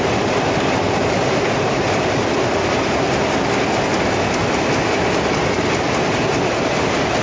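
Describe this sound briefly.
Vamatex Leonardo dobby rapier looms running at full speed in a weaving shed: a loud, steady, dense mechanical clatter of many looms beating and shuttling at once.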